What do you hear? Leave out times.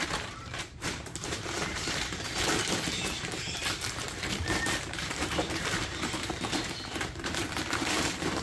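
Rustling, crinkling and clicking of packaging being handled as a machine is unpacked from its foam and box.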